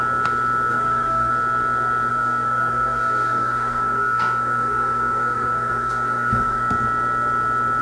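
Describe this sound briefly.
Steady electrical hum and whine from a stationary E129 series electric train's onboard equipment, several fixed tones held without change in pitch.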